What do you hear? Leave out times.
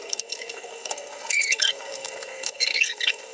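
Wet plastic coffee-machine parts being hand-washed: light clicks and knocks of plastic.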